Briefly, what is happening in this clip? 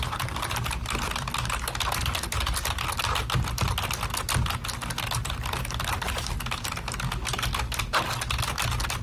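Keyboard typing.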